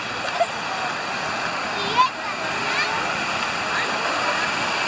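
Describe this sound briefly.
Steady wash of ocean surf breaking on a sandy beach, with faint distant voices of people in the water.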